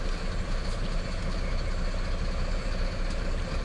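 Mercedes-Benz Atego truck's diesel engine running steadily, heard from inside the cab, where its straight-through exhaust is muted.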